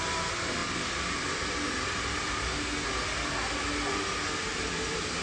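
Steady, loud rushing noise of a blower-type appliance running, with no breaks.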